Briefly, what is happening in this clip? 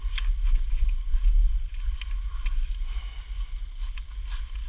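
Nylon webbing of a TracGrabber traction strap sliding and its metal buckle clinking and rattling as the strap is threaded through a muddy truck wheel's rim, with a steady low rumble underneath.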